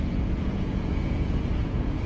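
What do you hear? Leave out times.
Tokyo Metro 02 series subway train running, heard from inside the car: a steady rumble of wheels on rail with a low motor hum.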